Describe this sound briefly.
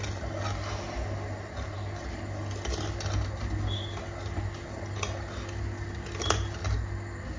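Wooden spoon stirring thin sugar syrup in an enamelled pot: faint swishing of the liquid, with scattered light taps of the spoon against the pot. A steady low hum runs underneath.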